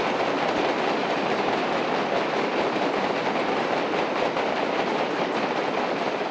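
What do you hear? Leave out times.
A banquet audience applauding steadily after a guest at the head table is introduced.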